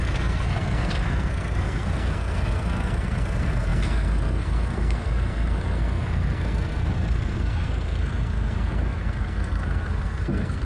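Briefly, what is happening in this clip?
UTB tractor's diesel engine running steadily, driving a Greenland round baler.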